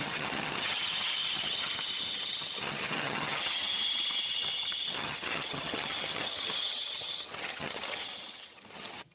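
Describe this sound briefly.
Fire crackling with many sharp pops.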